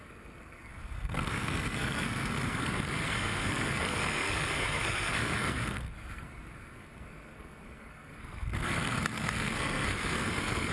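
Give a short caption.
Steady drone of the jump plane in flight, heard inside the cabin with the door open.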